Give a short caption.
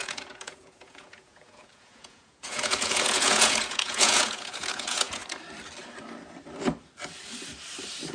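Tissue wrapping paper crinkling and rustling as a cardboard shoebox is opened and the paper is pulled back from the sneakers.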